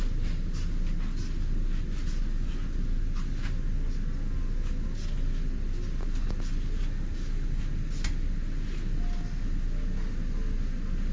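A loud, steady low rumble with a few faint clicks and taps scattered through it.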